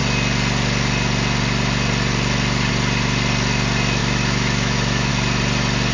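Riding lawnmower engine running at a steady speed, an even unbroken drone.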